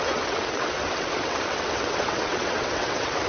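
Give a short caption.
Flowing water, running steadily and evenly without pause.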